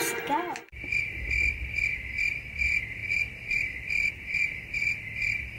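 Cricket-like chirping, an even high chirp repeated about two and a half times a second, starting abruptly about a second in after a sudden cut.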